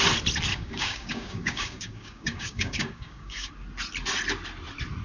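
Irregular clicks and scrapes of a dog's claws and a person's shoes on a textured metal playground stair and platform, with a low rumble underneath.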